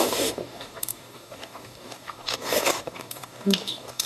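A person slurping jjamppong noodles from a bowl in two loud slurps about two and a half seconds apart, with chewing and a few small clicks between and a sharp knock near the end.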